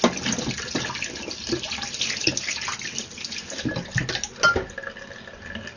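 Kitchen mixer tap running into a stainless steel sink while a spatula is rinsed under the stream, with a few short knocks. The tap is shut off about four and a half seconds in.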